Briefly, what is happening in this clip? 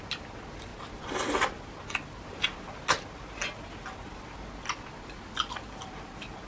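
Close-up mukbang eating of shrimp: chewing with wet mouth smacks and crunches, coming irregularly, with a few sharper, louder clicks scattered through.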